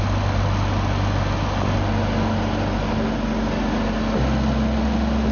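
Grimme SE 150-60 two-row potato harvester, drawn by a Fendt Vario tractor, at work: a dense, steady mechanical clatter of the sieve webs carrying soil and potatoes, over a low engine drone.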